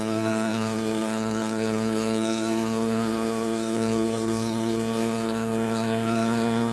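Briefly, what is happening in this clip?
Saito FG57TS flat-twin four-stroke petrol engine of a large model aircraft running on the ground, fading in at a low, steady speed.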